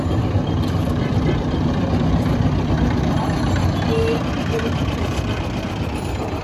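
Steady low rumble of street traffic with idling engines, and two brief faint tones about four seconds in.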